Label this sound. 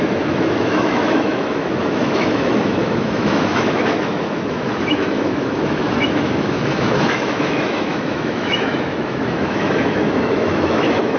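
freight train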